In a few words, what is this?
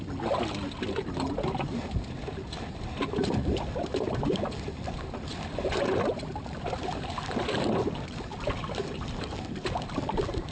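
water lapping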